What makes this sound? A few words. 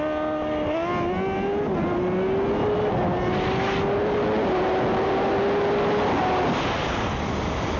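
motorcycle engine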